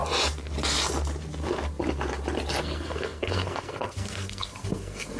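A person eating close to the microphone: crunchy bites and chewing, a quick irregular run of sharp crunches.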